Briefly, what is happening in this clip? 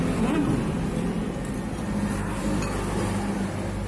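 A motor vehicle engine running steadily and slowly fading away, with a few light clinks of a spoon against a bowl.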